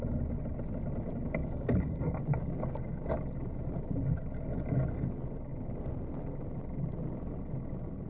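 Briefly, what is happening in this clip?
Sailboat's inboard engine idling steadily at the dock, with scattered knocks and clunks on deck as the mooring lines are worked.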